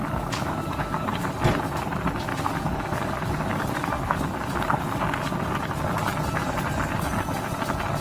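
Thick ground-soybean stew (kongtang) boiling hard in a pot, a steady bubbling with many small pops and one louder pop about one and a half seconds in.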